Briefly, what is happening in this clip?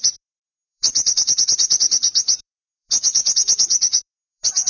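Olive-backed sunbird singing.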